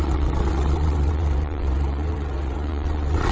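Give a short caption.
Alfa Romeo Giulia's engine idling steadily.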